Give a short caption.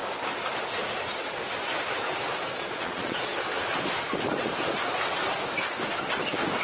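Freight train of tank wagons hauled by an ÖBB diesel locomotive passing close by.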